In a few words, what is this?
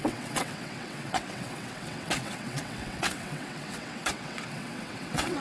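knocks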